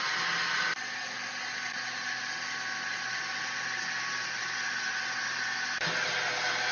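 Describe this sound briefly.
Sawmill saw machinery running: a steady high whine over hiss.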